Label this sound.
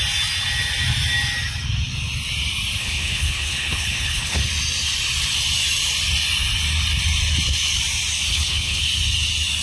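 insects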